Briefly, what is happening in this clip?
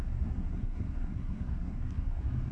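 Helicopter running at idle on a ship's deck helipad, rotor turning: a steady low rumble with a faint steady whine above it.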